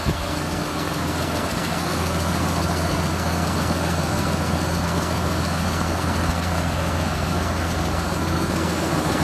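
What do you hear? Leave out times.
John Deere 6930 tractor's six-cylinder diesel engine idling steadily, with no revving.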